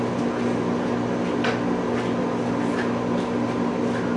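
Steady low mechanical hum, with a few faint light clicks, the clearest about one and a half seconds in.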